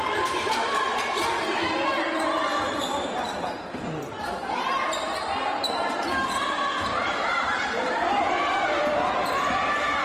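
Basketball game sounds in a large gym: a ball being dribbled on the hardwood floor, sneakers squeaking, and players and spectators calling out, all echoing in the hall.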